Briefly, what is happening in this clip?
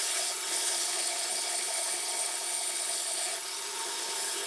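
Continuous abrasive rubbing and scraping from sanding work on the old toy sewing machine's parts, over a faint wavering whine.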